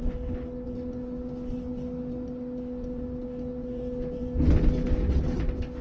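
Steady electric hum of the port crane's machinery, one low tone with another an octave above it. A louder rumbling surge comes about four and a half seconds in, and a single sharp click near the end.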